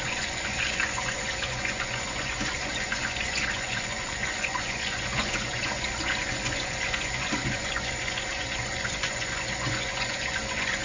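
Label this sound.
tap water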